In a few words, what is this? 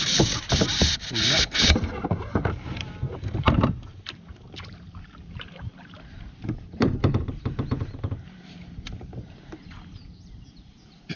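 kayak splashing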